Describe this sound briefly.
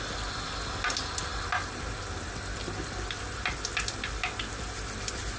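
Festival dumplings deep-frying in a thick pot of oil on medium heat: a steady sizzle with scattered sharp pops and crackles.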